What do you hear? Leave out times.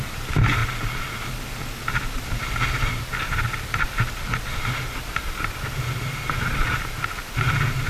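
Mountain bike riding over a rough dirt trail: a continuous rumble and rattle with wind on the microphone, broken by sharp knocks from bumps.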